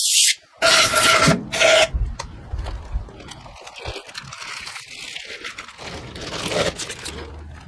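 Three short, loud hissing blasts of compressed air blowing out the grinder's steel quill body, then a quieter stretch of a microfiber cloth rubbing on the metal tube and a plastic bag rustling.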